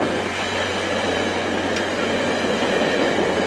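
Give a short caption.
VIA Rail passenger train passing close by: the diesel locomotives go past with a steady low engine drone.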